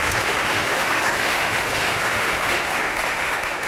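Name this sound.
applause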